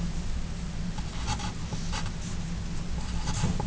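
Handwriting on a sheet of paper: a few short, faint scratchy strokes of the writing tip, over a steady low hum.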